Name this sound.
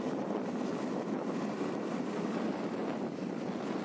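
wind noise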